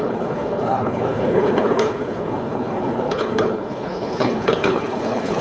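A handful of sharp metallic clinks and knocks from a log cup-cutting machine's steel frame, carriage and clamps being handled, over steady workshop machine noise.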